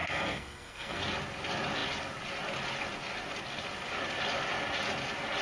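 A sharp click about a quarter second in, then a few seconds of uneven rustling and scraping handling noise.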